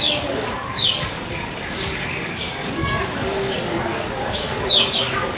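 Small birds chirping in short, falling calls, a handful of times, with a faint low cooing note in the middle.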